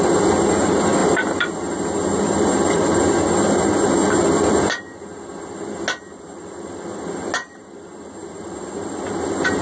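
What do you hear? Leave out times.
Hand hammer striking steel held in tongs on an anvil: single ringing blows and quick pairs at irregular intervals. A steady rushing noise from the running forge fills the gaps between blows.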